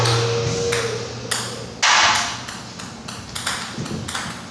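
Table tennis balls knocking and clicking: a sharp knock at the start, a louder ringing one about two seconds in, then lighter scattered taps. A steady electric hum stops about a second in.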